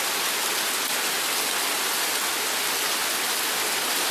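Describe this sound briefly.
Heavy tropical rain pouring down in a steady, dense hiss that does not let up.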